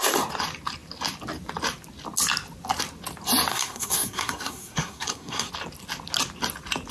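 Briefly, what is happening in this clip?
Close-miked chewing and crunching of food: bites of crisp green onion stalk and chewing of a saucy spicy ox-feet dish, with many irregular crisp crunches and mouth clicks.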